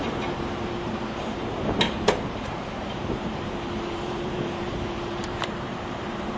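Steady rush of strong wind and heavy seas from a ship's deck, with wind buffeting the microphone. A faint steady hum runs through parts of it, and a few short knocks come about two and five and a half seconds in.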